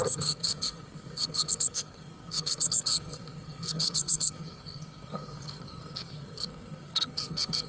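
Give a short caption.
Blue tits calling inside a nest box.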